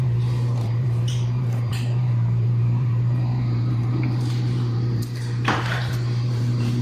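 A steady low hum, with a couple of faint knocks about five and a half seconds in and near the end.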